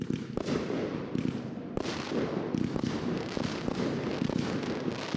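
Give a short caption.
Aerial fireworks.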